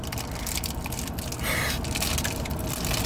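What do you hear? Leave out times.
A person chewing a mouthful of hot beef and bean burrito, with a few short crinkling noises.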